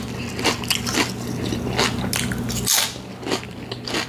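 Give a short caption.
Close-miked chewing and crunching of potato chips, with many sharp crunches.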